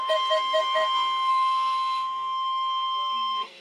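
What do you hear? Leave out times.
Weather radio receivers set off by a required weekly test.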